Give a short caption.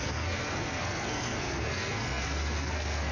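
Steady rushing noise of a flash flood and debris flow.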